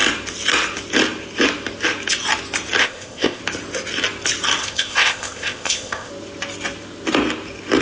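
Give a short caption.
Frozen matcha ice cubes crunched between the teeth.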